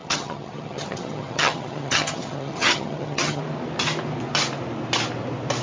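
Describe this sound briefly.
Repeated knocks and clatter from handling plastic storage drawers and the paint bottles in them.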